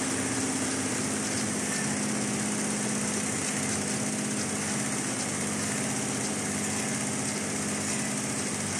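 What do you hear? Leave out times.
Richpeace multi-head computerized embroidery machine running steadily, its needles stitching into the fabric with a continuous mechanical whir.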